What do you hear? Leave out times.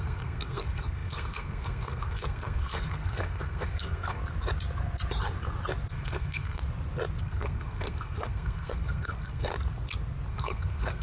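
A person chewing and crunching raw vegetables and spicy papaya salad up close, with many irregular crisp crunches and wet mouth sounds over a steady low background hum.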